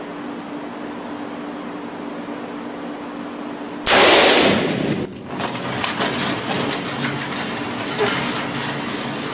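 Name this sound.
gunshot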